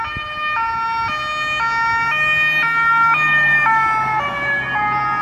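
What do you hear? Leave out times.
Several French emergency-vehicle two-tone sirens sounding at once over road traffic, the alternating high-low notes overlapping.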